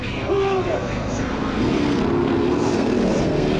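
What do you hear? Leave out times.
Police siren wailing.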